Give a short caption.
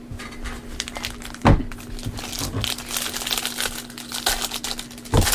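Foil wrapper of a Panini Mosaic football card pack being torn open and crinkled as the cards are pulled out.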